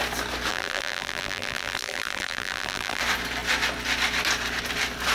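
A few faint ticks of fish-food pellets being shaken lightly from their container, over a soft steady hiss.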